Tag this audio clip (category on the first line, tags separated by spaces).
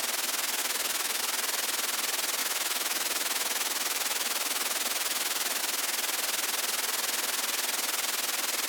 Soundscapes > Nature
Ambient Forest